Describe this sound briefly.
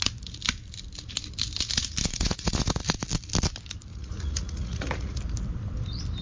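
Wood fire in a clay stove crackling, with many sharp pops and snaps over a low rumble, and scraping as long dry sticks are pushed into the flames.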